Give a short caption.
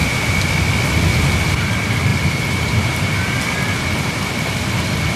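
Steady rain falling, with a low steady rumble beneath it and a thin high note held steady over it.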